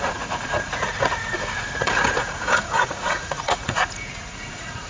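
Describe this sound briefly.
Light handling noises: a scattering of small clicks, taps and scrapes as plastic bottles and fuel filter parts are moved about.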